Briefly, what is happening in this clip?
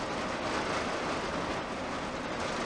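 Steady rumble and hiss of a motorhome driving at motorway speed, heard from inside the cab: road and engine noise.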